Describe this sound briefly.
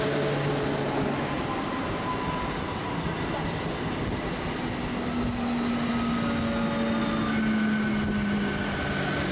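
An ICF Medha three-phase electric multiple unit running past, a loud, steady rush of wheels on rails with faint whining tones drifting over it.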